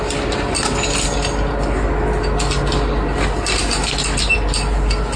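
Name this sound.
climbing gear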